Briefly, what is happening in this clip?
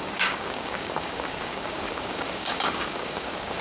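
Kimchi and pork stew boiling hard in a wide cast-iron cauldron-lid pan: a steady bubbling hiss with a few brief sharp pops scattered through it.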